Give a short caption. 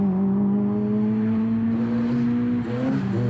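Rally-prepared Opel Corsa's engine revving hard, its pitch climbing under throttle and dropping sharply at lifts and gear changes.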